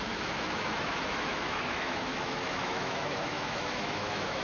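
Mitsubishi medium bus's diesel engine idling, a steady loud rumble with a faint hum.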